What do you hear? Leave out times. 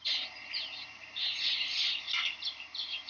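Indian roller calls.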